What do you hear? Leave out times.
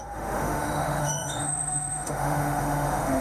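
Tractor engine and hydraulic system working a forestry felling grapple head.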